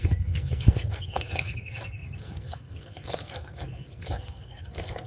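Leaves and green stems crackling and rustling as they are pushed by hand into the hollow banana-trunk trap, in many small irregular clicks. A short, rapid high trill sounds about one and a half seconds in.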